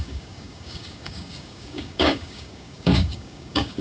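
Hands working thick merino wool roving into a hand-knitted purl stitch: about four short soft thuds and rustles in the second half as the chunky yarn is pulled and pressed against the tabletop.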